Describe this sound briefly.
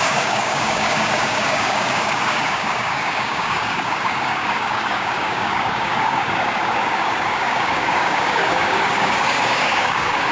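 Road traffic driving through a concrete highway tunnel: pickups, cars and a truck passing close by in a dense, steady drone of engines and tyres.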